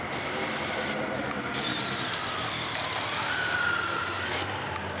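A group of motorcycles passing by at low speed with their engines running. A high steady whine rises in and holds for about a second, a little past three seconds in.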